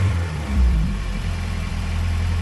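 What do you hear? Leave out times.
Honda K20A2 2.0-litre four-cylinder engine being revved in several quick throttle blips, its pitch rising and falling each time.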